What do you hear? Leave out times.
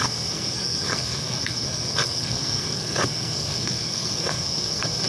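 A knife cutting and shaving fatwood (resinous pine) into kindling.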